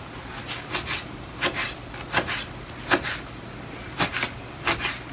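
Kitchen knife cutting soft roasted poblano chiles into thin strips on a plastic cutting board. The blade taps the board faintly, about two times a second, unevenly and often in quick pairs.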